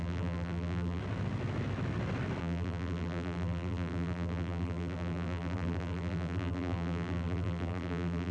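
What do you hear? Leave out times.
Steady low engine drone with no rise or fall.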